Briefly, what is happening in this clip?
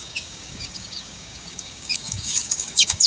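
Day-old quail chicks peeping in short, thin, high chirps that drop in pitch as a hand gathers them from their ground nest.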